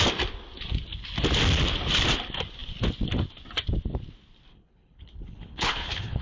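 Storm in snow-laden woods: rushing wind with sharp cracks of branches snapping, as a snow-loaded tree breaks and falls. The loudest rush comes about one and a half seconds in, and another sharp crack near the end.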